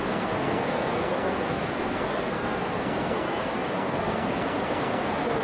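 Steady rushing of a fast river pouring through rocky rapids.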